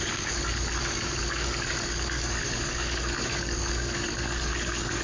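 Microwave oven running with a steady hum and a constant faint crackling, an iPhone 6 burning and sparking inside it.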